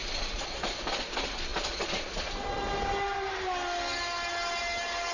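Train wheels clacking over rail joints in quick, irregular knocks, then, from about two and a half seconds in, a long diesel locomotive horn blast whose pitch drops slightly about a second after it starts, as a passing horn does.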